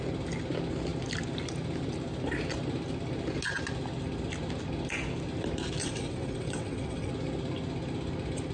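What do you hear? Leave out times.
Close-up eating: a man chewing a mouthful of ice cream with Oreo and snack-cake pieces, with scattered sharp clicks and mouth smacks now and then. A steady low hum runs underneath.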